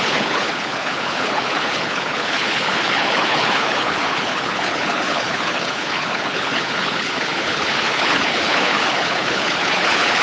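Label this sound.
waves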